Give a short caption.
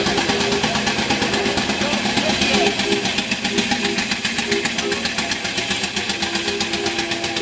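Small vintage car's engine running with a fast, even beat as the car drives slowly over cobblestones.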